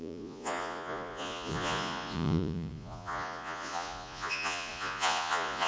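Table tennis rally: the ball clicks sharply off rackets and the table about once or twice a second from about half a second in, each click echoing in a large hall.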